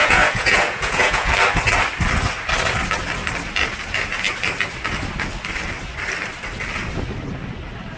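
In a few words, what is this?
firecrackers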